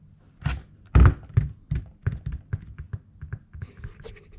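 An aftermarket race-style side mirror being handled on a workbench: a run of irregular knocks and taps, the loudest about a second in.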